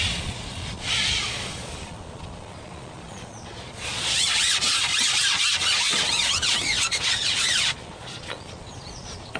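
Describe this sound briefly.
Carbon fishing pole being shipped hand over hand.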